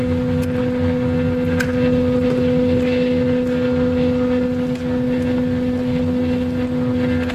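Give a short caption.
Steady electrical-sounding background hum of two pure tones, one an octave above the other.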